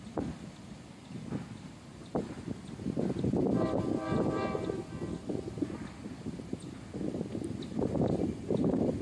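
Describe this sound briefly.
Passenger train rolling slowly toward the microphone, pushed by its diesel locomotive.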